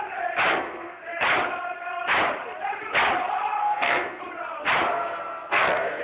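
A crowd of men beating their chests in unison (matam): a sharp slap a little more than once a second, about eight in all. Between the slaps many voices chant a noha together, echoing in a large hall.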